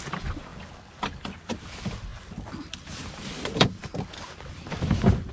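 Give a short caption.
Handling sounds of rope being tied in a slippery clove hitch around a wooden paddle shaft on an open canoe's gunwale: rope rubbing and scattered knocks against the hull.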